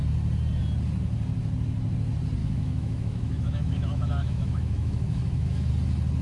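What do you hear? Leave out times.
Toyota Land Cruiser engine running steadily as the vehicle drives through deep floodwater, heard from inside the cabin.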